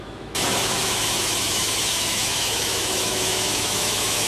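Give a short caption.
Workshop machine running steadily, a loud even hiss with a low hum underneath.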